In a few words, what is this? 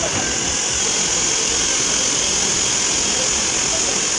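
hair dryer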